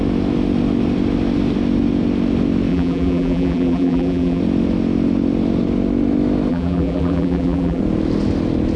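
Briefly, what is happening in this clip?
Yamaha WR250R's single-cylinder four-stroke engine running steadily as the bike cruises on a snowy road.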